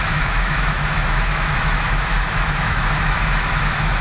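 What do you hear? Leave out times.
Yamaha FZ6 inline-four engine running steadily at highway cruising speed, mixed with constant wind and road noise from riding.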